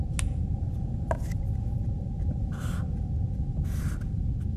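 Low, steady rumbling drone with a faint held tone above it, broken by a couple of faint clicks and then two short hissing swishes about a second apart.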